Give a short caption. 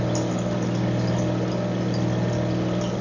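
Aquarium pump running with a steady hum, under a constant trickle of water with small drips and splashes.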